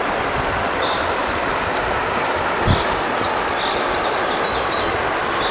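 Outdoor forest ambience: a steady background hiss with small birds chirping in short high notes, mostly through the middle, and one dull thump about halfway through.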